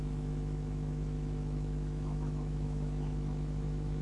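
Septic-tank suction truck's engine and vacuum pump running, a steady low drone that holds level throughout.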